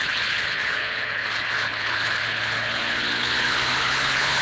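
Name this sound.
motorcycle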